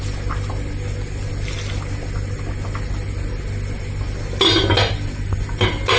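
Water boiling in a large metal pot while a utensil stirs glass noodles, a faint steady sound with soft knocks. Near the end a metal lid is set on the pot with a few sharp clanks.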